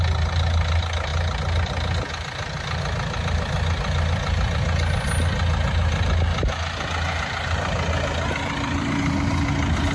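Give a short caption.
Ford Fiesta sedan's engine idling steadily.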